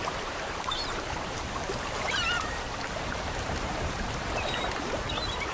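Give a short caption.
Steady, faint sound of river water flowing and lapping, as heard moving along on the water.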